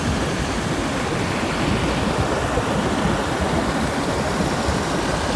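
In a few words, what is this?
ambient noise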